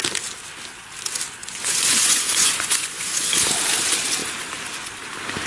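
Dry grass and stems rustling and crackling as a hand parts and handles them, louder through the middle, with a few small snaps.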